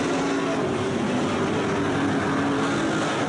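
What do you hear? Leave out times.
Several Super Stock dirt-track race cars racing past at full throttle: a loud, steady roar of engines, with their notes wavering up and down as the cars pass and come through the turns.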